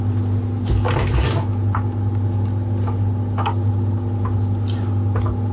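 Scattered light clicks and knocks of tools being handled against small metal engine parts, with a small cluster of them about half a second in, over a steady low hum.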